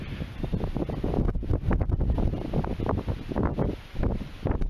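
Strong wind buffeting the microphone: a continuous low rumble with sharp gusts through the middle.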